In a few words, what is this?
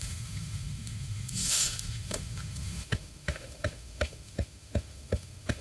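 mortar and pestle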